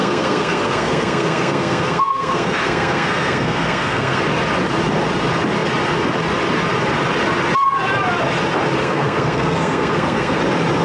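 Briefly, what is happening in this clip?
Steam locomotive Flying Scotsman, an LNER A3 Pacific, heard on board while running: a loud, steady rumble and rattle of wheels, rails and locomotive, with two brief clicks.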